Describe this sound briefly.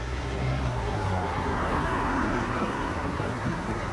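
A car passing close by on the road alongside: low engine hum.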